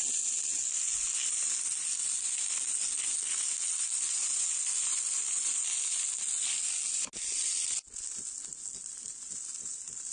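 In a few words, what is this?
grilling meat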